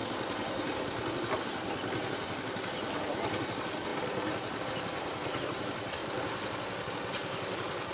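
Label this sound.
boat engine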